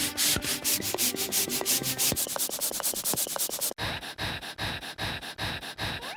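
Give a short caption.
Hand air pump being worked fast.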